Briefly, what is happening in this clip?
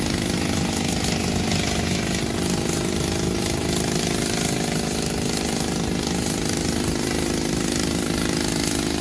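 Ingersoll Rand crawler-mounted pneumatic rock drill hammering into rock, a steady dense rattle with hissing air.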